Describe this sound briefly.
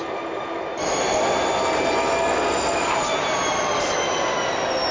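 EMD SD40-2 and SD40T-2 diesel locomotives passing under power, their turbocharged V16 engines running with a high whine.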